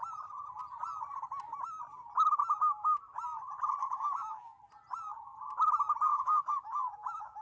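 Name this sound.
zebra dove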